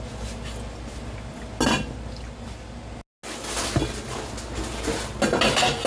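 Glass pot lid and steel cooking pot knocking and clinking: one sharp knock about one and a half seconds in, then a quick run of clinks near the end, the loudest just before it stops.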